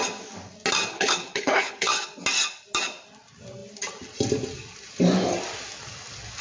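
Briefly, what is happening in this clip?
Steel spoon scraping and knocking against a large aluminium pot as rice is spread in a layer over chicken gravy for biryani.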